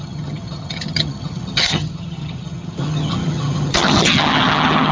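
Remington Versamax shotgun fired once with a Browning TSS 7-and-9 shot turkey load, about four seconds in: a sharp crack whose report carries on for over a second. A few small clicks come before the shot.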